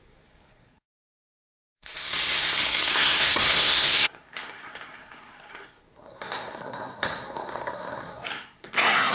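A loud rushing whoosh of a fire-breather's flame, then black dominoes clattering as a chain topples. About nine seconds in comes a loud clatter as a tall domino tower collapses.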